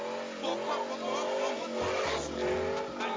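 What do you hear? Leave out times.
Lowered GMC Sierra pickup doing a burnout: the engine is revved hard and the rear tires squeal against the pavement as they spin and smoke.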